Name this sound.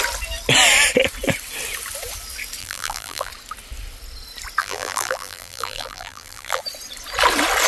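water splashing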